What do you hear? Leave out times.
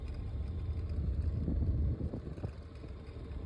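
Riding a motorcycle, heard from the bike: the engine runs under a heavy low rumble of wind on the microphone, and it swells and eases with speed.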